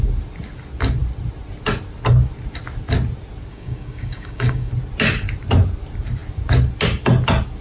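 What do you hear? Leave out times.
Irregular sharp metallic clicks and ticks of a turbo decoder pick being worked under tension in a JUWEL 4x4 double-bit safe lock, setting its wafers while the lock is being picked open.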